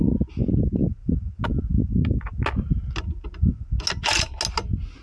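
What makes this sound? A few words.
rifle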